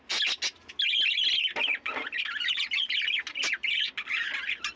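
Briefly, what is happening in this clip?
A flock of budgerigars chattering.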